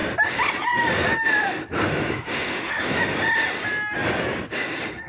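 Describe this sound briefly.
A rooster crowing in the background.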